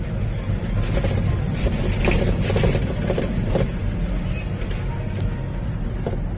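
Steady low rumble of a vehicle on the move, heard from inside the cab, with the cab creaking and rattling in a run of short clicks between about a half and three and a half seconds in.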